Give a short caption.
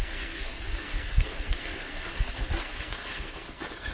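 Hardtail mountain bike jolting over bumpy grassy singletrack: irregular low thuds and rumble from the frame and handlebar-mounted camera, with a few sharp rattling clicks and wind on the microphone.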